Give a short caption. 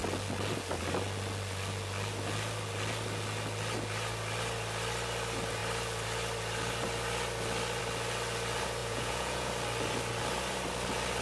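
Motorboat engine running steadily at speed, with water rushing along the hull.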